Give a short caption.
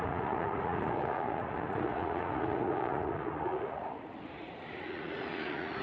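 Sukhoi T-50 (PAK FA) fighter's twin AL-41F1 turbofan engines, a loud steady rush of jet noise during an aerobatic display.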